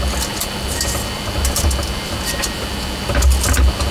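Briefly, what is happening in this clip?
Irregular light clicks and small knocks from hand-rewinding a POWER MAXX 500 W angle grinder armature: hands handling the copper magnet wire and turning the armature in its winding jig.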